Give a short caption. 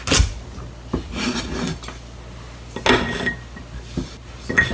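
Kitchen knife cutting through garlic sprouts onto a plastic cutting board: a handful of separate sharp knocks at uneven spacing.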